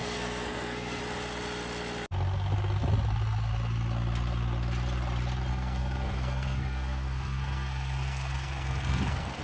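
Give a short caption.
Diesel farm tractor engines running steadily, working a harrow.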